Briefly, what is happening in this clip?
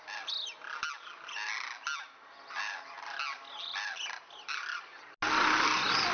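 A flock of demoiselle cranes calling in flight: many overlapping calls, repeated over and over.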